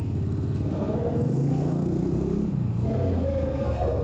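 A motor engine running close by, its low pitch rising and then falling back around the middle, with people's voices over it.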